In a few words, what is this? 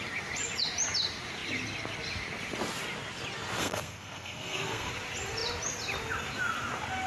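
bird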